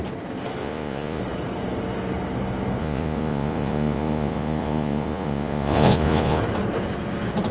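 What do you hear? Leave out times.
Car engine and tyre noise heard from inside the cabin while driving, a steady hum.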